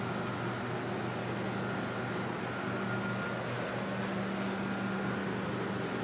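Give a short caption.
Steady machine-like hum: a low drone with a faint higher tone above it.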